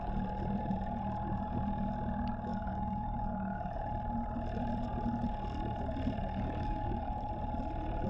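Outboard motor running with its propeller turning, heard underwater from just behind the lower unit: a steady high whine over a low hum.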